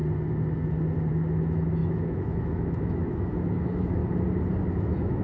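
Boeing 737-800's CFM56-7B jet engines running at taxi power, heard from inside the passenger cabin as a steady rumble with a low hum that shifts slightly higher about halfway through.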